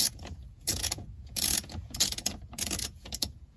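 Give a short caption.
Ratchet wrench loosening small bolts.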